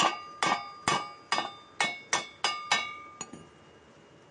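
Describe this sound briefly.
Chipping hammer knocking slag off a stick-welded bead on steel plate.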